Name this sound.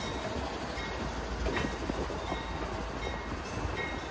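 freight train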